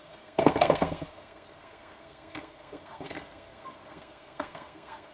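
Metal clinking and rattling of starter gears being handled and fitted onto a Suzuki DR-Z400 engine: a short burst of rattling about half a second in, then a few light clicks and knocks.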